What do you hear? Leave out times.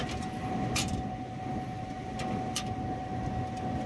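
Steady machinery hum with a constant whine, and scattered light clicks and taps as a hand works the seized evaporator fan's aluminium blade and metal shroud.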